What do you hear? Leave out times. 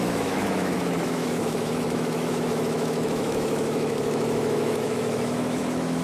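Rolls-Royce Meteor tank engine, an unsupercharged V12, running on open stub exhausts.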